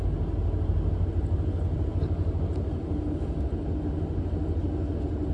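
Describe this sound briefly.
Steady low rumble of a passenger train running along the line, heard from inside the carriage: wheels on rails and the train's running noise.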